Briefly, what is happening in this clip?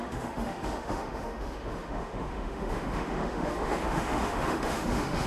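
Passenger train coaches rolling past at speed.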